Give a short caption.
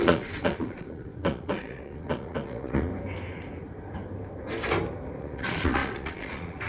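A 1973 passenger lift in operation.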